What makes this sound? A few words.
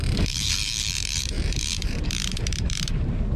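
fishing reel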